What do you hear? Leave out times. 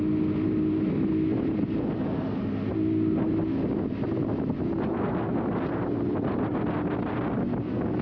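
Honda CBR150R single-cylinder four-stroke engine running on the road, its note stepping up and down in pitch several times as the throttle and gears change.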